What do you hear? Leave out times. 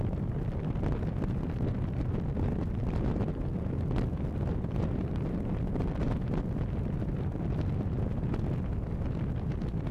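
Loud, steady wind rush on the microphone of a moving vehicle, with engine and road noise underneath.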